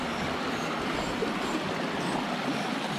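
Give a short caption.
Mountain stream water flowing, a steady rush.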